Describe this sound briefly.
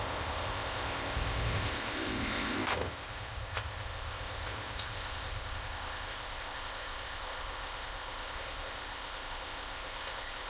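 Small metal pump parts handled on a workbench: a few sharp clicks and taps over a steady high hiss.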